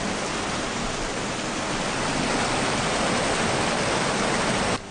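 Mountain river rushing and spilling over a small log weir: a steady, even sound of running water that cuts off abruptly about five seconds in.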